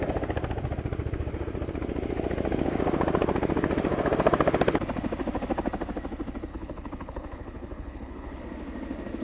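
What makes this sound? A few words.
helicopter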